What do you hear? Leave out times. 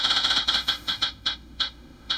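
A phone's spin-the-wheel app ticking as its wheel spins, heard through the phone's speaker.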